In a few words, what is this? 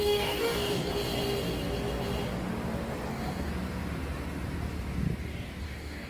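vehicle engine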